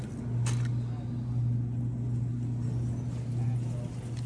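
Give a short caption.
Steady low hum of a supermarket refrigerated display case.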